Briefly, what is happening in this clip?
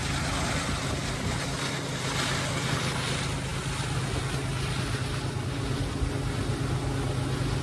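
Diesel-electric freight locomotive engines running hard, a steady low drone with wind rushing over the roof, as the units pull a long loaded train uphill.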